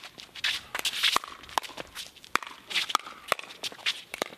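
Pickleball rally: paddles hitting a plastic pickleball, with sharp hits coming about one or two a second, mixed with shoe scuffs and footsteps on the hard court.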